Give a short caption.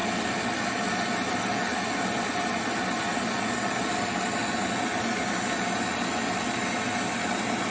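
Brazing torch flame hissing steadily as it heats the refrigerator's filter-drier pipe joints to unbraze the drier for replacement.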